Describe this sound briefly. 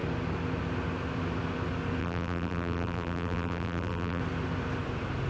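Truck engine running steadily, powering the crane that lowers the transmission shafts into the case; its pitch steps up and down a few times.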